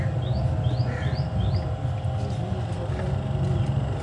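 A steady low mechanical rumble, with a bird chirping a quick run of four short rising notes in the first two seconds.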